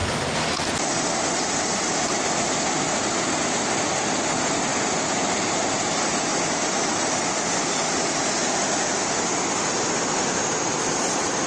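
Floodwater rushing steadily as a stream over its banks runs fast through trees and across a road.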